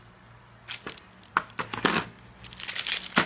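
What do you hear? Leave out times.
Scattered clicks and taps from a portable dry-herb vaporizer being handled.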